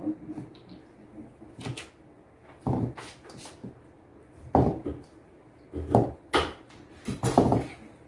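Ceramic mixing bowls knocking and clunking on a granite countertop as sugar cookie dough is worked by hand: a series of irregular short knocks, roughly one every second or so.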